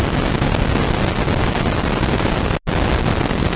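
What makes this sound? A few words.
static noise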